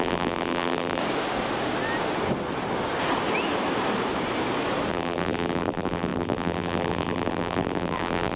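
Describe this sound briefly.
Small surf breaking and washing up on a sandy beach in a steady rush, with wind buffeting the camcorder microphone.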